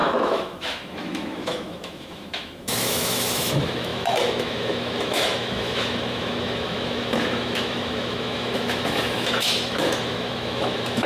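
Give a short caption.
Glasses and dishes clinking and knocking as they are handled at a kitchen sink and wire dish rack.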